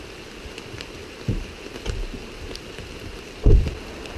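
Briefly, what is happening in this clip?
Steady rain with a few knocks and a sharp door slam.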